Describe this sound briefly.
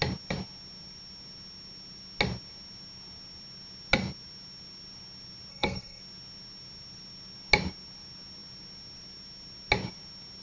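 Kitchen knife tapping down onto a wooden cutting board while slicing a grilled steak, eight short sharp knocks.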